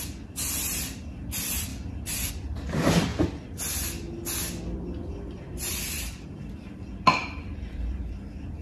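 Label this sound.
spray paint can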